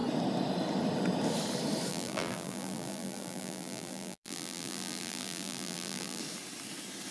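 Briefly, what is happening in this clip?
Raw ground meat sizzling as it goes into a hot pan on a two-burner camp stove.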